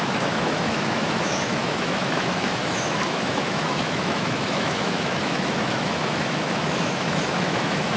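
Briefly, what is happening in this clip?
Rain heard from inside a car.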